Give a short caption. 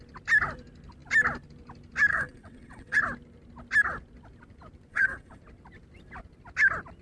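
Grey francolin calling.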